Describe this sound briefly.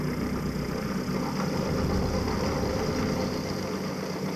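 Milling machine running with an end mill cutting into an aluminium block, clearing out a water jacket pocket between drilled holes.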